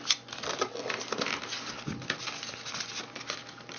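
Cardboard box and white polystyrene packaging being handled: scrapes, rubbing and light knocks as the foam insert is lifted out of the box.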